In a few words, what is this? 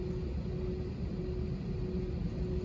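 airliner cabin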